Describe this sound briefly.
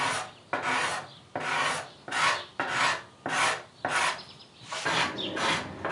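Hand scraping and sanding strokes on the stripped solid elm edge of a mid-century dining table.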